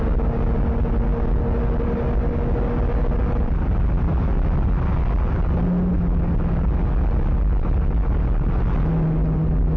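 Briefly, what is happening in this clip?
Car interior at highway speed around 100 mph: a loud, steady rush of road and wind noise with the engine and exhaust droning underneath.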